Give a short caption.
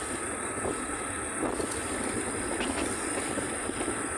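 A moving vehicle heard from on board: steady engine and road noise, with occasional small clicks and knocks.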